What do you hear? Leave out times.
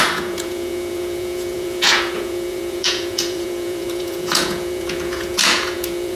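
Several short clicks and knocks of an HK416 .22 rifle's receivers and takedown pins being fitted together by hand.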